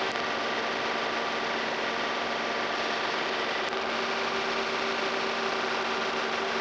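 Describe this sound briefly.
Horizontal boring mill running a facing cut across a steam locomotive stoker engine's cylinder head.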